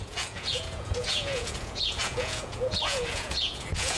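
Trampoline in use: short, squeaky creaks from the steel springs repeating about twice a second as the jumper bounces, with a low thump near the end as he lands.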